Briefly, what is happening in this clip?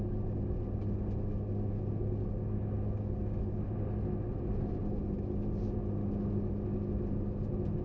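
Rally car's engine droning at steady, unchanging revs, heard from inside the cabin, over a constant rush of tyre and road noise on the snow-covered road.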